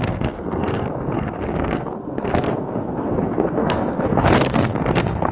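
Strong wind buffeting the microphone of a phone filming from a moving motorbike, over a steady low rumble from the ride, surging in repeated gusts.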